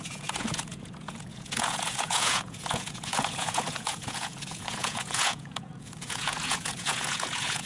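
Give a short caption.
Wet, gritty concrete chunks being crumbled and squeezed by hand over a basin of water: irregular crunching and crackling of grit, mixed with sloshing and dribbling water.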